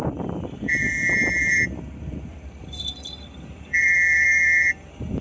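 A horn sounding two long, steady, high-pitched blasts about three seconds apart, over a low, steady engine rumble.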